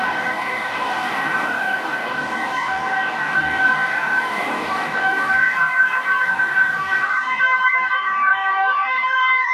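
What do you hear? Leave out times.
Ambulance two-tone siren alternating steadily between two notes over city traffic.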